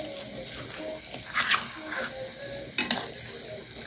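Plastic spoon stirring diced potatoes and tomatoes in an aluminium pot over a low sizzle, with a few sharp knocks or scrapes of the spoon against the pot.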